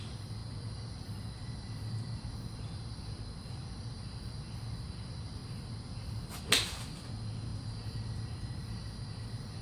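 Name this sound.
golf shot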